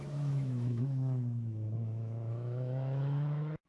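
Rally car engine at full throttle passing close by on a special stage. Its pitch dips briefly about a second in, then climbs steadily, and the sound cuts off abruptly near the end.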